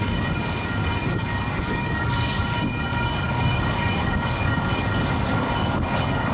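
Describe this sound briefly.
Freight train rolling past: a steady, heavy rumble with a constant high whine held over it.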